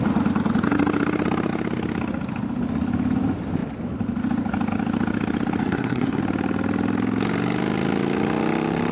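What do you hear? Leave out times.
Kawasaki Vulcan Mean Streak 1600's V-twin engine running under way.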